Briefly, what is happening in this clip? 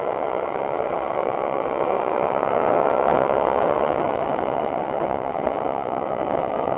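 Motorcycle engine running at cruising speed, mixed with wind rushing past the rider.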